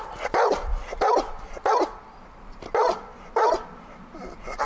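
Golden retriever barking on command, about six short barks spaced unevenly, the last near the end.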